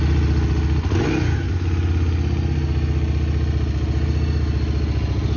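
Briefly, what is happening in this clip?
Harley-Davidson Street Rod 750's V-twin engine is started on a newly fitted battery.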